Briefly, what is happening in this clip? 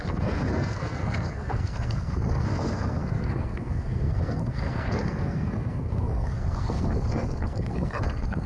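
Wind buffeting the microphone just above choppy sea water, with small waves lapping and splashing irregularly around a water skier floating with a slalom ski.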